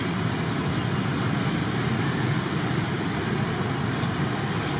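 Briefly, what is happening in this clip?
Steady low background rumble of outdoor ambient noise, even and unchanging, with no monkey calls standing out.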